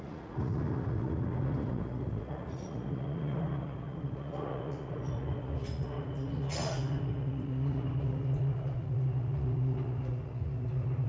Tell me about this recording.
Tue 05.08.2008, 12:20, a plumber tries to repair the water-tap in my bathroom, producing a mess first, then blaming others about it. meanwhile, a plane crosses, and a heavy thunderstorm comes out of the film studio's open window below. the sky is blue and it's hot...